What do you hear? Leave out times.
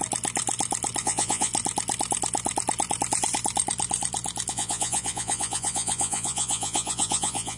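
Miniature single-cylinder four-stroke model engine running at speed: a rapid, even rhythm of sharp firing pops.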